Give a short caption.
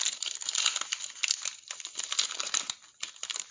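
Foil Pokémon trading card booster pack being torn open and crinkled by hand. A few small ticks come first.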